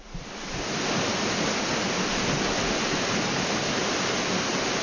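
Waterfall rushing steadily, heard up close; the sound cuts in suddenly at the start.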